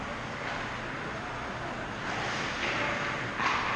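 Ice hockey skate blades scraping and shuffling on the ice in several short swells of hiss, over a steady low hum in the rink.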